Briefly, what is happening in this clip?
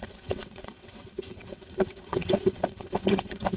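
Pieces of skin-on pork frying in hot oil in a pan: scattered, irregular crackles and pops of spitting fat, faint.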